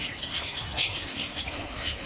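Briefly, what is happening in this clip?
Caged pet parakeets, including budgerigars, chirping and chattering in many short high calls.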